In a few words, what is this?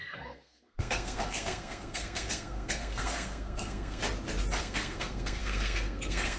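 cat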